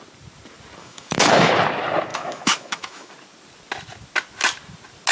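A single loud AR-15 rifle shot about a second in, its report dying away over about a second, followed by several faint sharp cracks.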